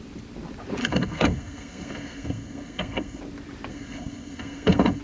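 Wooden oar knocking and creaking in its oarlock against the boat's side as the boat is rowed, in three bursts about two seconds apart, the loudest about a second in.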